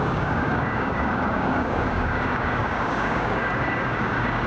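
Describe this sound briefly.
Railroad crossing bells ringing steadily.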